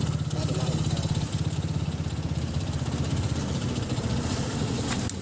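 Small motorcycle engine running steadily while riding, a dense low pulsing, with wind noise on the microphone.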